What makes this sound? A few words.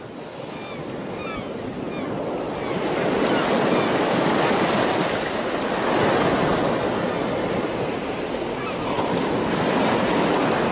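ocean waves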